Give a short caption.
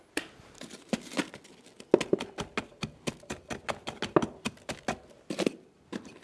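A block of wood tapping and packing stony soil backfill around a small metal culvert pipe, used as a hand tamper: light, quick taps in clusters.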